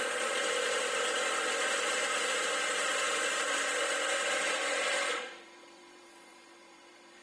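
Laboratory vortex mixer running at speed with a 50 mL Falcon tube pressed into its cup, shaking the sample with the extraction solvent and salts; the steady whir cuts off about five seconds in as the mixer is switched off.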